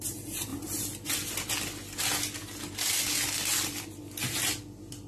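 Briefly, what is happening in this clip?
Hands lifting cut pieces of raw doughnut dough off a floured counter and setting them down, making about five short rustling, scraping noises over a faint steady hum.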